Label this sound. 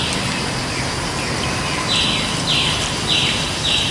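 animal call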